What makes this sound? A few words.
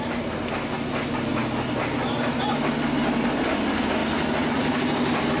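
grain mill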